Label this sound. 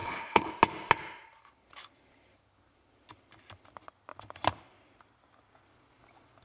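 drill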